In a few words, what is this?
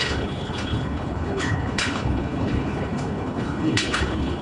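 vehicle horn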